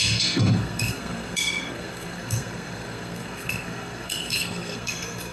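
Metal spoon and fork clinking and scraping against ceramic bowls of instant noodles, in several short clusters of sharp clinks, with a louder knock about half a second in.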